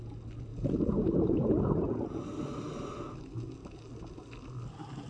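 Underwater recording of a scuba diver's exhaled bubbles gurgling and rushing from the regulator, loudest for a second or so about half a second in, over a steady low hum.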